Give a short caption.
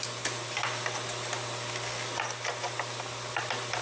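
Hand ratchet clicking in quick runs with short pauses between, as the intake manifold bolts are run in.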